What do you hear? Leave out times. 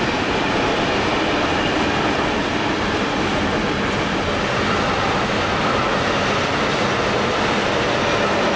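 Freight train wagons rolling past on the track with a loud, steady rush.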